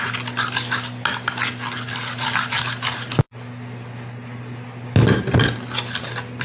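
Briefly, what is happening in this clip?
A metal spoon scraping and clinking against a ceramic plate, stirring powdered seasoning into a thick oily sauce in many quick strokes.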